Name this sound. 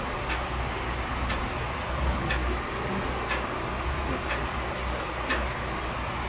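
clock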